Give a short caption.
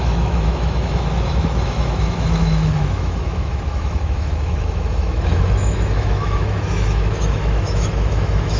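Diesel engines of heavy earthmoving machines running steadily.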